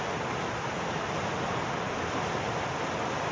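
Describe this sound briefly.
Sea surf breaking and churning among coastal rocks.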